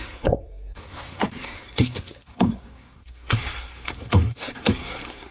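An axe chopping into a log, with about eight sharp wooden strikes spaced roughly half a second to a second apart.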